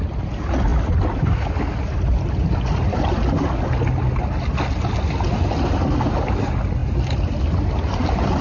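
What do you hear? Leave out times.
Small waves washing and lapping against a rocky, seaweed-covered shoreline.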